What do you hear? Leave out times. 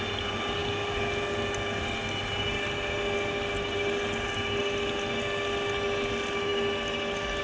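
Two sharp knocks.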